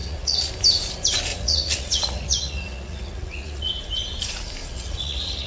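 A songbird singing: a quick run of repeated high notes, each sliding downward, for about three seconds, then a few lower notes and a short buzzy note near the end. A steady low rumble and a few short rustling clicks sound beneath it.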